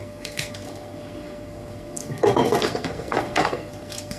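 Small knife cutting crab apples in half by hand over a brass tray: scattered light clicks and clinks of the blade and fruit, busiest about two and a half seconds in. A faint steady hum lies under it.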